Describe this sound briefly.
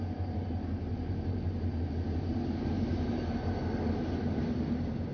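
Diesel-electric locomotive and its passenger coaches rolling past the platform.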